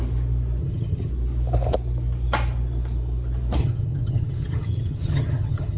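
A steady low hum with a few sharp clicks and taps scattered through it.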